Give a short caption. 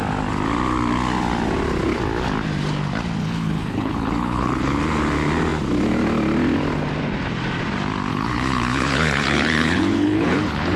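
Dirt bike engine under hard riding on a motocross track, revving up and dropping back again and again as the rider throttles and shifts.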